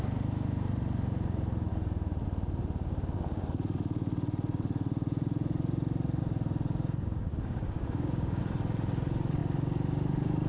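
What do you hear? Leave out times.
Motorcycle engine running while riding, its pitch dipping and climbing again several times.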